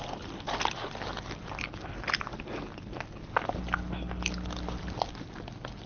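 Close-up eating sounds from a foil-wrapped cheesesteak: crinkling aluminium foil, a bite into the roll and wet chewing, with many small crackly clicks. A low hum is held for about a second a little after the middle.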